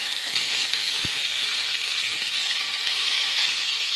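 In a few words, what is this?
frying fish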